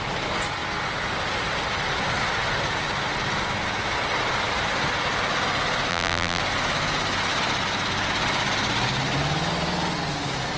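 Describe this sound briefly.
Detroit Diesel-powered trucks running as they pull away, loud and continuous.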